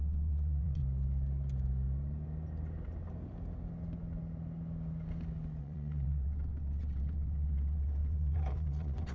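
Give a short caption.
Jeep Wrangler engine running under load, heard from inside the cabin, its pitch rising and falling several times as the throttle changes on the rough forest track. Rattles and knocks from the bouncing vehicle come through.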